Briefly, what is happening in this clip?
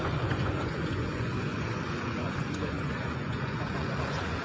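Steady street traffic noise, with motorcycles and cars running past.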